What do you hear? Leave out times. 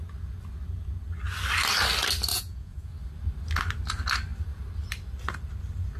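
Hand-handling noises of paracord craft materials on a cutting mat.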